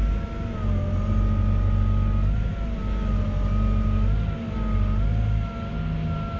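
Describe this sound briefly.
Volvo EWR150E wheeled excavator running steadily under load.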